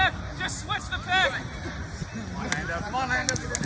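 Several short shouted calls from distant voices of players and spectators, over a low steady rumble.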